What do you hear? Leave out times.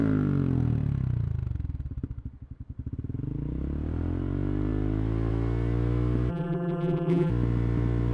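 Honda CT125's air-cooled single-cylinder engine breathing through a Yoshimura GP-Magnum (Type-Up) full exhaust system, revved while stationary.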